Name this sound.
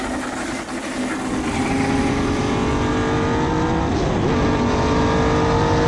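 race car engine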